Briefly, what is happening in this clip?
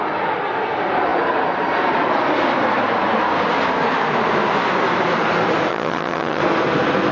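Boeing 737-200F's two Pratt & Whitney JT8D turbofan engines at take-off power as the jet climbs out past and away.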